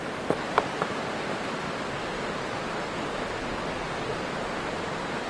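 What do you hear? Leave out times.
Fast river water rushing over rocks in rapids.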